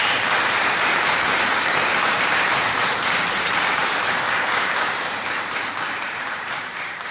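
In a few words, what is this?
applause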